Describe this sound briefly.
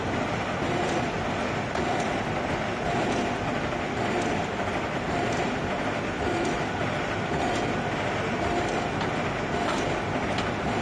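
Heavy screw-cutting lathe running, its big faceplate spindle turning with a steady gear-train drone.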